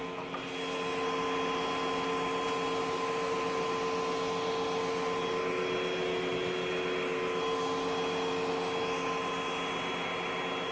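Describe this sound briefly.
Benchtop thickness planer running with a dust extractor drawing on it: a steady motor whine over rushing air.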